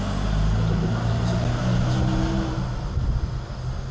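A low engine rumble with a few steady low tones, swelling through the middle and easing off near the end.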